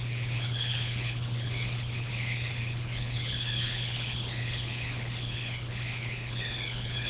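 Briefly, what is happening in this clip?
Birds chirping over and over in short arched notes.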